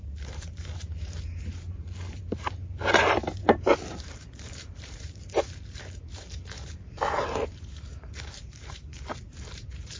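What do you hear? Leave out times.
Kitchen knife chopping herbs on a wooden cutting board: quick, irregular taps.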